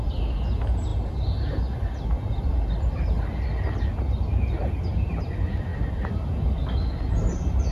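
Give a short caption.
Several small woodland birds singing and chirping, short calls and trills scattered through the whole stretch, over a steady low rumble.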